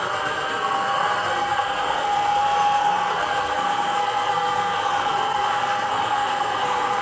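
Loksound 5 sound decoder in an HO scale WDG4 diesel locomotive model playing its prime mover at raised revs with the air compressor switched on, through the model's small speaker. A steady whine sits over a hiss, climbing slightly at first and then holding.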